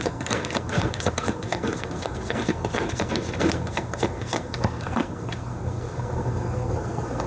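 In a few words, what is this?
playing cards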